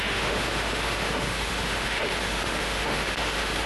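Steady hiss and low hum of an old 1930s optical film soundtrack, with faint, irregular soft ticks scattered through it.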